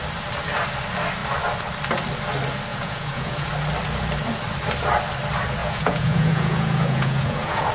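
Chopped onions sizzling and crackling in hot oil in a nonstick pan, stirred with a wooden spatula that scrapes and taps against the pan now and then.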